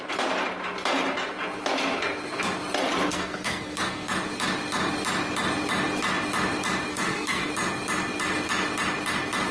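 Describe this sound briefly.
Power hammer forging a hot damascus steel billet.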